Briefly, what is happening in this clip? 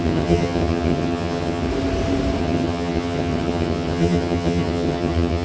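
Hankyu commuter train running, heard from inside the car: a steady rumble of wheels on the rails with a few knocks over rail joints.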